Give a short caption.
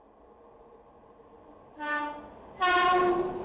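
Electric multiple unit train sounding its horn in two short blasts of different pitch.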